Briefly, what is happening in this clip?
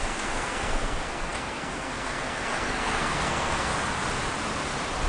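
City street traffic.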